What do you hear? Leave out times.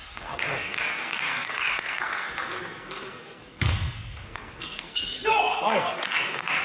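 Table tennis rally: the ball clicking back and forth between bats and table.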